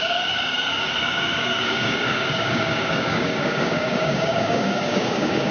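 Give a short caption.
Tobu 50050 series electric train pulling away and accelerating.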